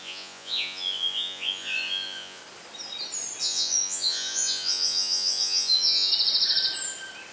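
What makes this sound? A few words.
songbird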